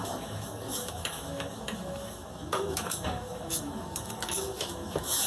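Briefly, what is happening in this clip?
Irregular clicks, taps and metallic clinks of an angle grinder's gear head being taken apart by hand, its small metal parts knocking together.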